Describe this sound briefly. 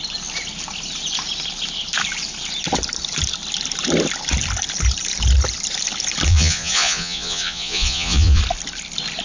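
A shovel and a wooden stick digging into wet mud at a forest spring, with water trickling into the hole.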